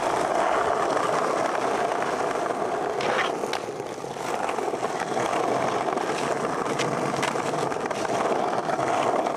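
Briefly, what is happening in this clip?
Skateboard wheels rolling steadily over hard plaza paving, a continuous gritty rumble. A few sharp clacks of the board come through along the way as it is popped and lands.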